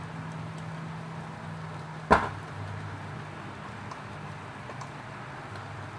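Gas stove burner flame hissing steadily under foil-wrapped fish, with a low steady hum beneath. A single sharp knock comes a little under two and a half seconds in.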